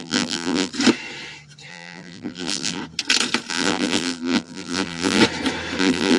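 A car key scraping and slitting the tape on a package, with irregular scratches, clicks and crinkles, over a faint steady low hum.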